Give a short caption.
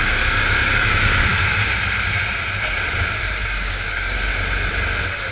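Go-kart engine running at racing speed, with wind buffeting the microphone and hiss from the tyres on a wet track.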